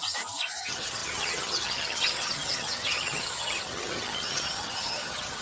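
Many small birds chirping over a steady background hiss, with the hiss filling in about half a second in.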